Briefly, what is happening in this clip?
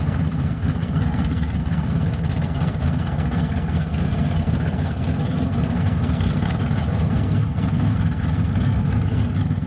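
Chevrolet Camaro drag car's engine idling loudly and steadily at the starting line after its burnout, waiting to launch.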